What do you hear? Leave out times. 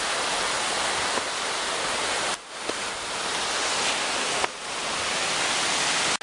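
Steady rush of a forest creek's flowing water.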